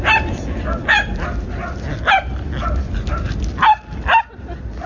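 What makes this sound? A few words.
dog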